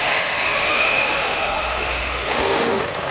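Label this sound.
engine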